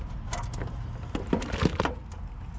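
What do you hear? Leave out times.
Scattered clicks and knocks of tools and parts being handled.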